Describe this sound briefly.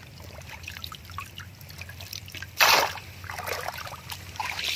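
Shallow muddy water sloshing and splashing in short, scattered bursts as a woven plunge-basket fish trap is pressed down into it and hands work inside.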